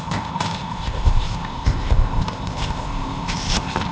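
Light rustling and soft clicks of Pokémon cards and a foil booster-pack wrapper being handled, over a faint steady hum.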